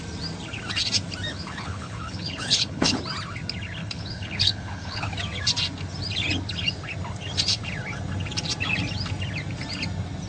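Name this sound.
budgie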